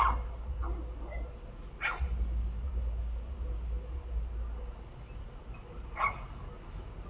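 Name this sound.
dog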